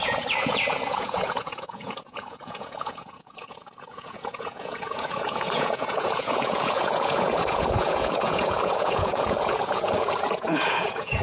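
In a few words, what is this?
simmering curry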